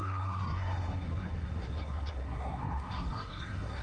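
Fire engine's wail siren sweeping slowly down in pitch and back up again, one full fall and rise, over a steady low rumble.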